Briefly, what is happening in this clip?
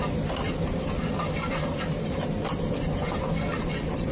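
Steel ladle stirring and scraping chopped onions and green chillies in an aluminium kadai as they sizzle in hot oil, with now and then a sharp click of the ladle against the pan.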